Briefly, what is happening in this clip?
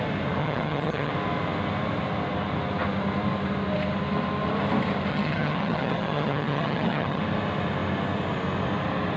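Hitachi hydraulic excavator's diesel engine running under load as the boom and bucket drag through mud, its note shifting as the hydraulics work. A few sharp knocks come from the bucket and linkage.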